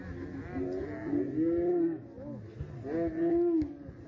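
Voices shouting in long, drawn-out cries across the pitch, loudest about halfway through and again near the end, with a single sharp knock of a football being kicked just before the end.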